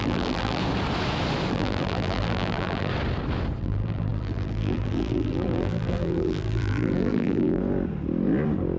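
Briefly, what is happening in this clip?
Yamaha YZ250F dirt bike's 250 cc four-stroke single-cylinder engine under riding load, its revs rising and falling repeatedly through throttle changes and gear shifts. Heard close up from a helmet-mounted camera, with wind noise over it.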